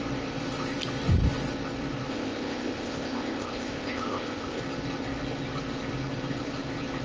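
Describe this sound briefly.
Aquarium water circulation: steady water noise over a low, even hum, as from the tank's filter and pump running.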